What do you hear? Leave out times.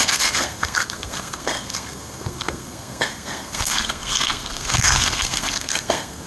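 White textured slime being squeezed, pulled apart and pressed by hand, crackling and crinkling in three spells, with a sharp louder crack in the first and the last.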